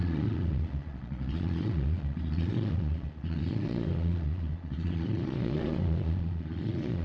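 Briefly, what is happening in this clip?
Honda Grom's single-cylinder four-stroke engine running, freshly filled with oil and run to circulate it before the level check.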